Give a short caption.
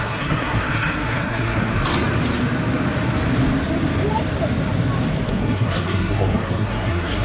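Outdoor street ambience: steady traffic noise mixed with indistinct voices.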